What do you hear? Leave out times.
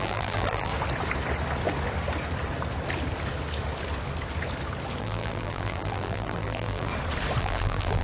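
Small waves lapping and trickling among the rocks at the edge of a calm sea, with scattered small splashes.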